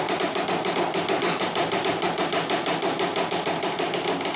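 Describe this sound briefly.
Fax machine printing.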